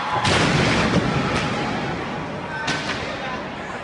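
Arena roof and ceiling panels collapsing onto the court: a long crash of falling debris, heaviest about half a second in. Further impacts follow around one and a half and three seconds, and the crash slowly dies away.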